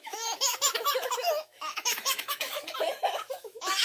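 A baby laughing in short, repeated fits, with women laughing along, and a brief pause under two seconds in.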